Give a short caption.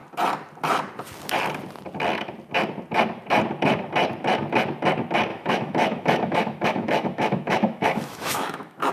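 A hand tool working a fastener into an RC jet's fuselage.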